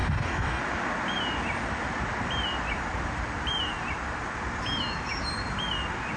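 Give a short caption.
Several wild songbirds singing in repeated short phrases of high chirps, trills and slurred whistles, a northern cardinal among them.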